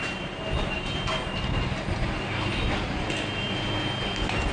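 Factory machinery running with a steady hum and a faint high whine, broken by a few sharp clicks, the loudest near the end.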